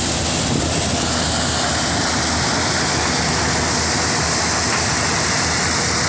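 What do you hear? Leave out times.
Yanmar combine harvester running while harvesting corn.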